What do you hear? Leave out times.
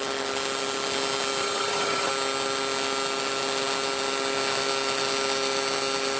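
AC TIG welding arc on 1/8-inch aluminum, fed by a Lincoln Invertec V205-T inverter welder.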